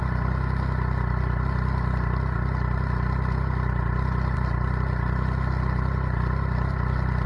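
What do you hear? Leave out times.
Triumph Daytona 675's inline three-cylinder engine idling steadily.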